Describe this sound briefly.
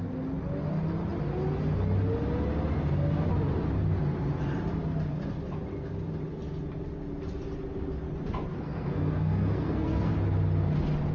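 Scania L94UB bus's DSC9 diesel engine and driveline heard from inside the saloon as the bus pulls away and accelerates.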